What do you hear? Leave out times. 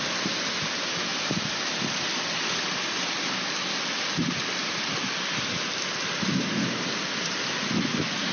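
Heavy rain pouring down in a steady hiss.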